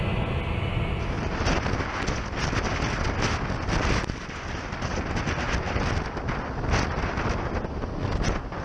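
Wind buffeting an outdoor microphone over a steady low rumble, rising and falling in gusts.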